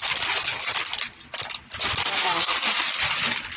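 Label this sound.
plastic wrapping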